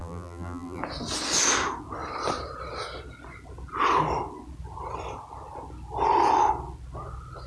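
A man's heavy breathing from exertion: three loud, short exhales about two seconds apart, with softer breaths between.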